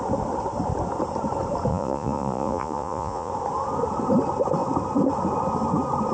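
Sound heard underwater in a swimming pool: a steady hum under gurgling bubbles, with muffled vocal sounds from a person whose head is inside an air-filled plastic container under the surface. The vocal sounds and gurgles come thickest about halfway through.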